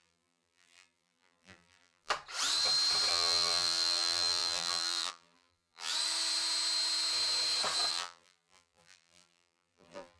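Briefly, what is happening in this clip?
DeWalt cordless drill boring a small hole through the rocket's fiberglass airframe tube beside a fin.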